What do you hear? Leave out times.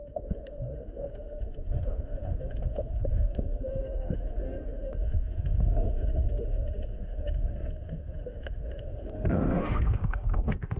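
Muffled underwater rumble and gurgling picked up by a camera held underwater, with faint scattered clicks.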